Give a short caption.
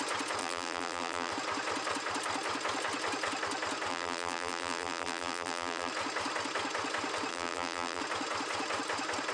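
Kubota RD 85 DI-2S single-cylinder diesel engine of a Quick G1000 Boxer hand tractor idling steadily, a fast, even chugging beat.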